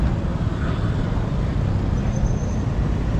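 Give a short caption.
Steady road and street-traffic noise while riding through town on a motorbike.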